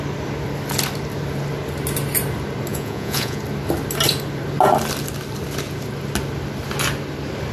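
Hands swishing and squeezing sliced mushrooms in turmeric water in a steel bowl: soft sloshing with scattered light splashes and knocks against the bowl, the loudest about halfway through.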